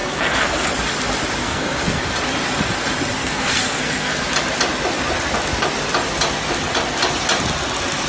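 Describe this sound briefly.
Construction-site noise: a steady low machinery drone.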